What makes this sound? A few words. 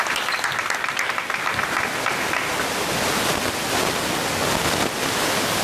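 applause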